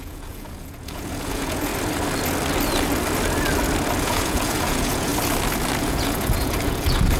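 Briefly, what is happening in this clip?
Wind buffeting the microphone over the rumble of tyres rolling along a concrete path while cycling, with irregular low thumps and a faint steady hum.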